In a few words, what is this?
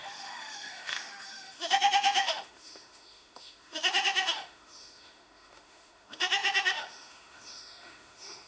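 goat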